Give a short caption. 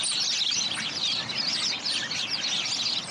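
A flock of common starlings chattering: a dense, continuous jumble of quick clicks and short whistles.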